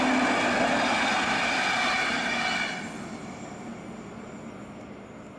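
Passenger coaches of an express train passing at full speed, a dense rolling noise of wheels on rail with some high ringing tones. About two and a half seconds in it drops sharply as the last coach goes by, then fades into the distance.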